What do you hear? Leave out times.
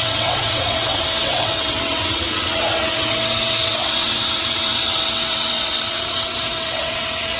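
Cordless drill spinning a round brush attachment, scrubbing degreaser foam into a car's floor carpet: a steady motor whine with the brush rubbing on the wet carpet.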